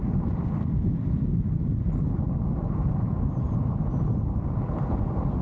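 Steady wind noise and low road rumble from a car driving, heaviest in the deep low end.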